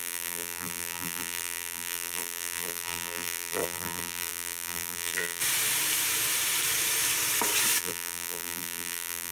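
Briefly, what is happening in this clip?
Onion, garlic and ground meat sizzling in hot oil in a metal pot, stirred with a wooden spatula whose scrapes and knocks against the pot sound as scattered sharp clicks over the steady sizzle.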